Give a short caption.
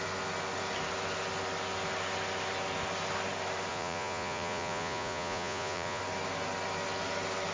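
Hoover WindTunnel Twin Chamber upright vacuum cleaner with a Maytag motor, running steadily with a high whine while its hose wand sucks at a tiled floor.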